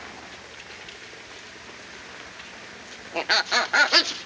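Old film-soundtrack hiss. Then, about three and a half seconds in, a man's quick run of four short, pitched comic vocal noises within about a second.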